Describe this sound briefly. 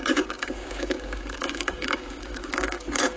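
A Phillips screwdriver backing screws out of a multimeter's plastic case: irregular light clicks, scrapes and small rattles.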